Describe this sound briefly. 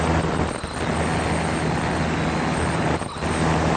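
Cessna 172's piston engine and propeller running steadily.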